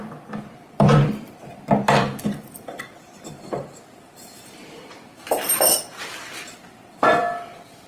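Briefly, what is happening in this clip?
Metal tin of Annie Sloan clear chalk paint wax being handled on a tabletop: the lid is worked off and the tin and lid are set down, giving about eight separate metallic clinks and knocks with short pauses between.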